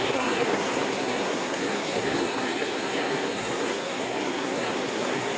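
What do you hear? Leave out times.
Fast, turbulent floodwater of the Godavari river at full level, rushing with a steady roar.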